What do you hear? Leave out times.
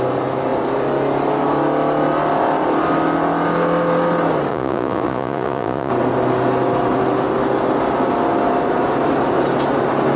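Perodua Myvi's four-cylinder petrol engine accelerating, heard from inside the cabin over tyre and road noise.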